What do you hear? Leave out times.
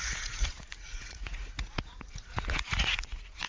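Seawater splashing and sloshing around a small camera held at the nose of a surfboard, with many irregular knocks and rubs from a hand on the camera housing over a fluctuating low rumble.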